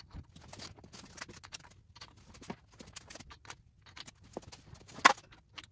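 Light metallic clicks and clinks of aluminium roller rockers being set one by one onto the rocker studs of a big-block Chevy cylinder head, with one sharper click about five seconds in.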